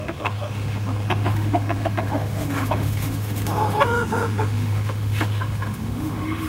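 Chickens clucking in a run of short calls, with a longer drawn-out call about three and a half seconds in, over a steady low hum.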